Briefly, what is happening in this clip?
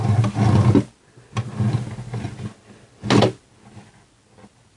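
A LEGO Technic crane trolley and its toothed-rack rails being handled on a wooden table: plastic parts rattling and clattering.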